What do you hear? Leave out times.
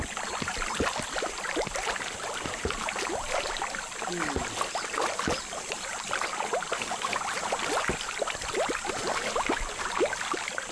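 Water splashing and sloshing irregularly, as of someone moving through pond water, with a steady high-pitched drone underneath.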